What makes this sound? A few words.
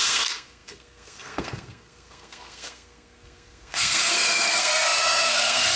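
cordless drill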